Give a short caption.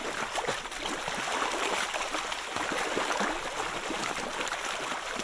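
Emperor penguins splashing in and out of a water hole in sea ice: continuous gurgling water with many small splashes and drips.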